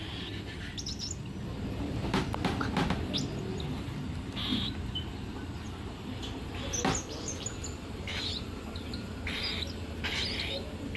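Baby cockatiel making short, raspy food-begging calls over and over while being hand-fed formula from a syringe, with a few sharp clicks about 2.5 seconds in and again midway.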